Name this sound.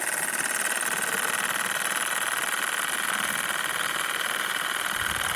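steam engine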